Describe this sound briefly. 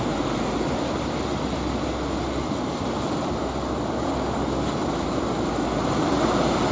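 Heavy ocean surf breaking on a beach.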